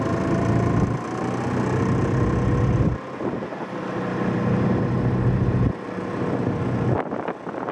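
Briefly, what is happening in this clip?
Snowmobile engine running while travelling over snow, its pitch rising and falling with speed, with wind on the microphone.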